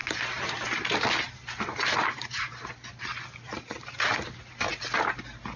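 Large sheets of a wallpaper sample book being flipped over by hand, each turn a papery swish, roughly one a second.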